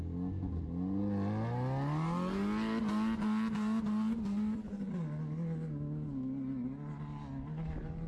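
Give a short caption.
Off-road race car's engine revving.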